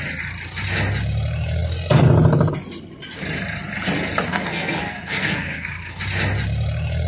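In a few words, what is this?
backhoe loader engine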